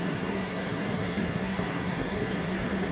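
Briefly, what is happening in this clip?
Freight cars of a long train rolling past, a steady rumble and clatter of steel wheels on the rails.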